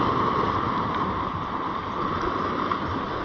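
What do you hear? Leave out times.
Steady outdoor wind and sea noise, the wind buffeting the microphone, over a constant high hum.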